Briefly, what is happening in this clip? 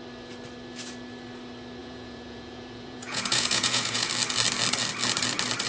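Flux-core wire welder crackling and sizzling as steel exhaust pipe is welded, in two runs.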